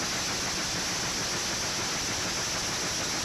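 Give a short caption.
Jacquard weaving loom running steadily at speed: a loud, continuous fast mechanical clatter.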